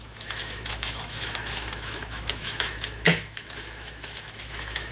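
Scissors cutting through the thin plastic wrapping of a package, with the plastic crinkling as it is handled and pulled open. One sharp click a little past three seconds in.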